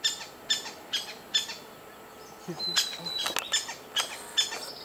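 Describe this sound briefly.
Gray-breasted woodpecker calling.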